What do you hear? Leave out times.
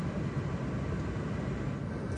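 Embraer 190 cabin noise in cruise, heard from a window seat: a steady, loud rumble of airflow and engines, with faint steady tones above it.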